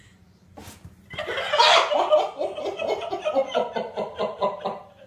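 A person laughing off-camera in a long run of quick chuckles, about four or five a second, that fades out after a few seconds. A short sharp click comes just before the laughter starts.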